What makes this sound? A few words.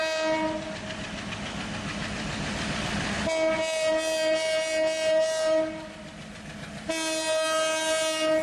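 train horn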